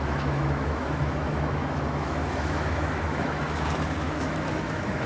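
Steady low rumble of background noise, with a short burst of soft knocks near the end as a basketful of baked samsa is tipped out of a wire basket into a wooden crate.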